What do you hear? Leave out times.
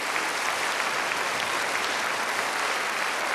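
Concert audience applauding.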